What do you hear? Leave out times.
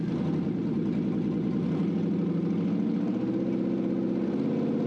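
Toyota 1UZ-FE V8 running on a test stand on a Link Fury ECU with a made-up base map, which the tuner reckons is a little lean. The revs rise and fall as the throttle is worked by hand for the first two-thirds.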